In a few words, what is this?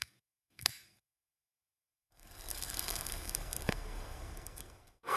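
smoking breath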